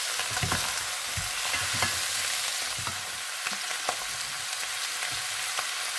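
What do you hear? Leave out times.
Pre-boiled pork chunks sizzling in hot oil with sautéed onion and garlic, with a few knocks as they are stirred in the pot.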